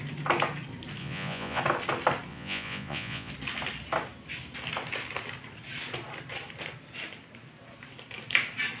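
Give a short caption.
Paper bag of glutinous rice powder being handled and opened by hand.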